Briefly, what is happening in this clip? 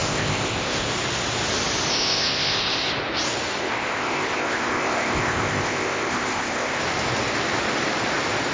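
Heavy rain pouring steadily on tree foliage, a constant hiss.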